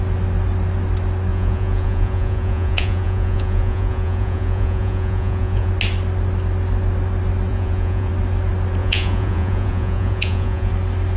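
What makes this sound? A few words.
clicks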